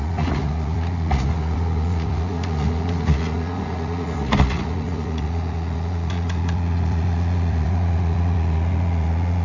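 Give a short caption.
Caterpillar mini excavator's diesel engine running steadily under load, with its bucket scraping and clanking against a large buried tank. Sharp knocks stand out a dozen or so times.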